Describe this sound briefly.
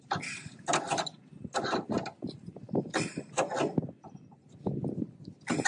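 Screw-type tie rod end puller on a VW Bus's front tie rod end being tightened with a hand tool. A few scattered clicks.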